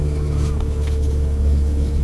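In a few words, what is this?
coloured pencil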